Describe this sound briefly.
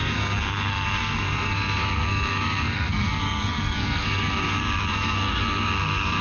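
Electric hair clippers buzzing steadily while cutting a fade, with a few brief shifts in pitch.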